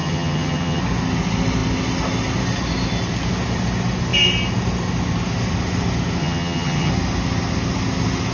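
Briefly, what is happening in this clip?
Diesel engines of a Cat backhoe loader and a dump truck running steadily.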